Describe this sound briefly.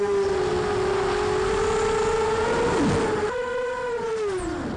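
AKASO F250A racing quadcopter's brushless motors and propellers whining, picked up by the onboard camera, the pitch gliding up and down with the throttle over a rush of air.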